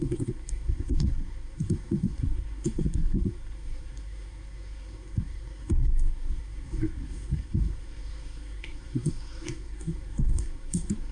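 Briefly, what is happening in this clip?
Typing on a computer keyboard: bursts of loud keystrokes with short pauses between them.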